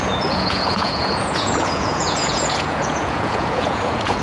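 Shallow stream running over stones, with songbirds singing runs of short high notes, busiest about one and a half seconds in.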